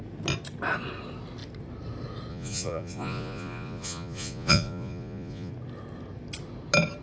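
Metal fork and spoon clinking against a glass bowl and against each other while lifting noodles out of soup: scattered sharp clinks, the loudest nearly five seconds in.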